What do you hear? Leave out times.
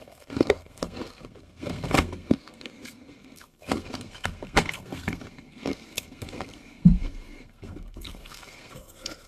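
Loud crunching and chewing of carbonated ice, cloudy and brittle from the bubbles frozen into it. The first part has only scattered sharp cracks.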